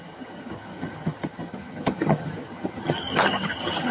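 Low stadium crowd background, then one sharp crack of a cricket bat striking the ball about three and a half seconds in.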